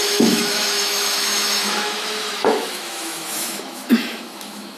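A china plate of rice being handled and set down on a cloth-covered table: three light knocks, the sharpest about two and a half seconds in, over a faint steady hiss and rubbing that fade partway through.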